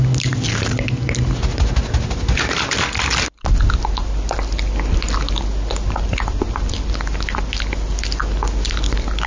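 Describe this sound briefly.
Irregular crisp crunches and clicks over a steady low hum.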